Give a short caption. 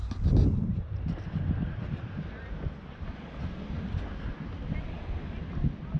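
Wind buffeting the microphone in uneven low gusts, with a faint wash of surf behind.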